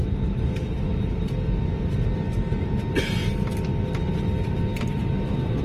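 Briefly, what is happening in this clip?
Steady low rumble inside a jet airliner's cabin as it taxis after landing.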